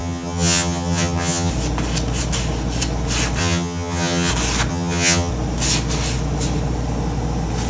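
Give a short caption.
Short scratchy strokes of a flat paintbrush dragging and dabbing thick paint across stretched canvas, coming in quick groups with pauses between, over a low steady hum.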